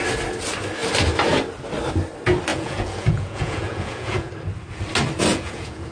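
Handling noise of wood and cloth: several light knocks and scrapes as a padded cushion is gripped and shifted against a wooden door and frame, the sharpest knocks about half a second in and again around four and a half seconds in.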